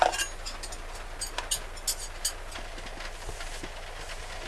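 Heavy rain drumming on a campervan's roof heard from inside: a steady low rumble with scattered sharp ticks of drops, and a couple of clicks near the start.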